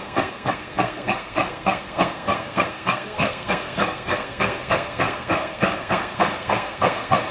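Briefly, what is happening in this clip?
GWR Manor class 4-6-0 steam locomotive No. 7820 chuffing with regular exhaust beats over a steady hiss of steam as it approaches with its coaches.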